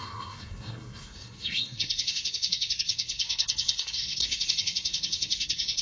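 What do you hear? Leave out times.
Bar-winged prinia (ciblek) singing in full voice.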